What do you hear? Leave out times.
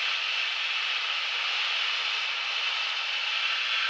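Steady drone of a light Cessna's four-cylinder piston engine and rushing air, heard inside the cockpit as the plane lands.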